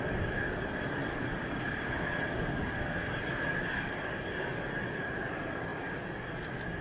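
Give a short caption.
Mitsubishi F-2's single F110 turbofan at taxi power: a steady high whine over a broad rumble, swelling slightly mid-way as the jet turns toward the listener.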